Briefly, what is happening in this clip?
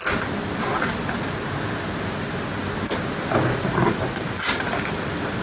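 Scattered light clicks and crinkles of printed card model pieces and adhesive tape being handled.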